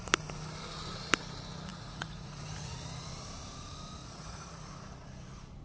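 Radio-controlled car's motor whining and gliding up and down in pitch as it drives off across asphalt. Three sharp clicks come in the first couple of seconds, over a steady low hum.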